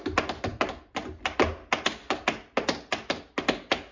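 Tap shoes striking a portable tap dance board in a quick run of sharp taps, about six a second.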